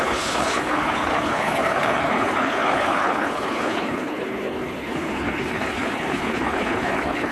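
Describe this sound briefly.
A Class 43 HST diesel power car and its coaches running along the platform in a steady, continuous rumble.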